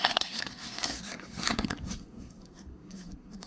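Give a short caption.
Foil booster-pack wrapper of Pokémon trading cards being crinkled and torn open.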